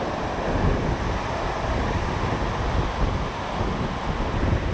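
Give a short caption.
Ocean swell surging and breaking white against the rock ledge at the cliff base, with wind buffeting the microphone.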